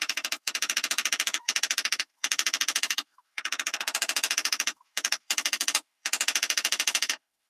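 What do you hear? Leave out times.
Wood carving chisel driven by a wooden block mallet into a carved wooden panel.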